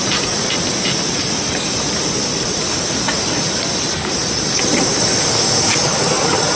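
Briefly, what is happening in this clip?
Steady, high-pitched chorus of insects, with a few short faint ticks scattered through it.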